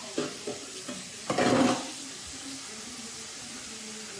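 Kitchen cookware and utensils being handled: a couple of light knocks, then a louder clatter about one and a half seconds in, over a faint steady hiss.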